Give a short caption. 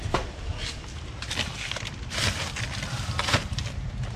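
Plastic bags rustling and scattered knocks as a computer monitor and bags are handled and set into a car's cargo area, over a low steady rumble.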